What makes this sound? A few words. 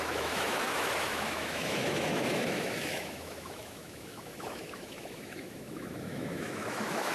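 ocean waves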